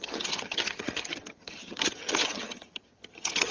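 Small clear plastic parts bag crinkling as it is handled in the hand, with louder crackles a little past halfway and again near the end.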